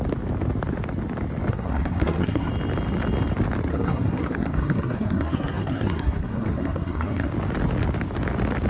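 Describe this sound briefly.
Wind buffeting the microphone over motorcycle road noise while riding.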